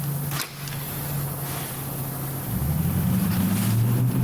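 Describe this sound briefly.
An engine running steadily.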